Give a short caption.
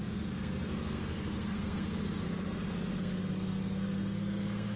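A single-engine floatplane's piston engine and propeller running, heard from inside the cockpit.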